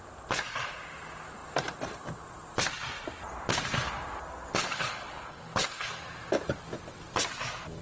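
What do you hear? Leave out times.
Pneumatic Bostitch coil siding nailer firing nails into lap siding boards.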